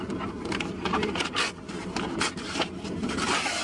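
Stiff kraft-paper bag being pulled and torn open, with irregular crinkling and rustling of the paper.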